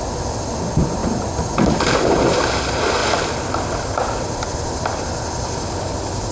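A thump about half a second in, then a splash as a person jumps into an above-ground backyard pool, followed by churning water with a few sharp slaps.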